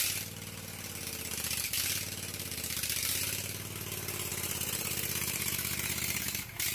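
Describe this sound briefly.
A lawn tractor's 25-horsepower Kohler engine running after starting on choke and gas.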